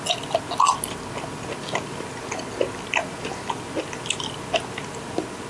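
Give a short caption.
Chewing and biting raw shark sashimi: many short, irregular mouth clicks and smacks.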